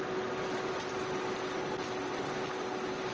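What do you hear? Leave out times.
Hot tub jets running: a steady rush of churning, bubbling water, with a steady hum underneath.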